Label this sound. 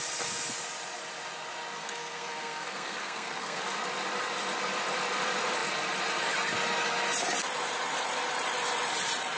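workshop machinery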